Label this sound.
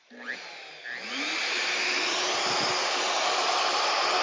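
router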